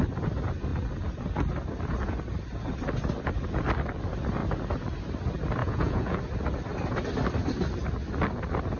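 Heavy wind buffeting the microphone held outside a fast-moving MEMU electric train, over the running noise of the wheels on the rails with irregular clicks and clatter.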